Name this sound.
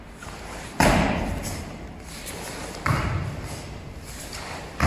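footsteps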